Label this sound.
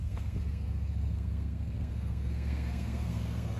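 sea waves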